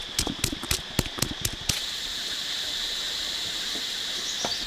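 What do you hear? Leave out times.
A round stone pestle pounding red chilies and coarse salt in a hollowed stone mortar.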